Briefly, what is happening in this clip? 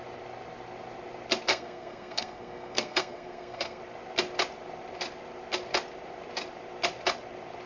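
Kodak Carousel 850H slide projector running with a steady hum from its cooling fan, while sharp mechanical clicks come from the slide-change mechanism as the remote's buttons are pressed.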